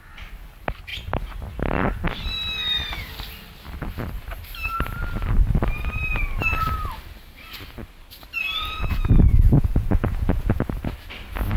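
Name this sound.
kitten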